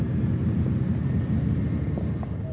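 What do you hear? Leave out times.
Car engines running as a line of rally cars rolls out.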